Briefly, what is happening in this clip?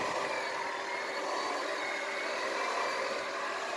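Makita electric drum sander running continuously against cedar logs, scrubbing the wood. Its motor whine wavers up and down in pitch as it is pressed in and moved along, over a steady hum.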